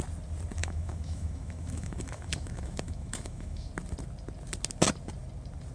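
Light scuffling, taps and rustles of two kittens play-fighting on soft bedding, their paws patting and scratching the fabric, with a sharper tap a little past four and a half seconds in.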